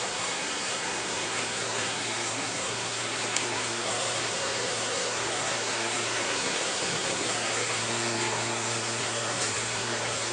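Steady background hum and hiss, like a fan running, with two light clicks about four seconds and ten seconds in.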